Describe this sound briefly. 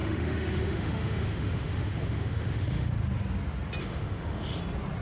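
Steady low rumble of street traffic.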